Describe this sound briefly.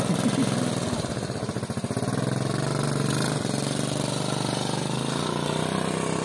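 Small 50 cc step-through motorcycle engine running as the bike pulls away and rides off.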